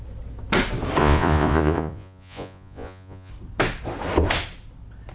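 A Hobie Pro Angler kayak's skeg board and rudder dropping into their deployed positions as the cockpit pull handles are worked. There are two spells of clunking and knocking, each about a second long: the first about half a second in, the second about three and a half seconds in.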